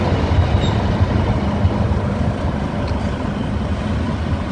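Two coupled Class 153 diesel railcars pulling away into the distance: a low, steady rumble that slowly fades.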